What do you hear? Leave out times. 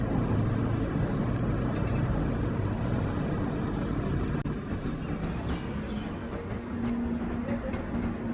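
EMD GT42ACL diesel-electric locomotive approaching with an intercity train: a steady low rumble of engine and running gear.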